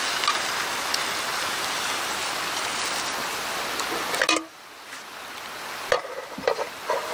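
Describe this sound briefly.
Meat and sliced onions sizzling as they fry in a mess-tin pan over an open fire, with light clicks of a utensil moving them about.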